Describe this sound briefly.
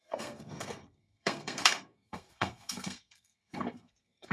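A string of irregular clanks and knocks, about a dozen, as tools and transmission parts are handled and set down on a workbench during a 4L60E teardown.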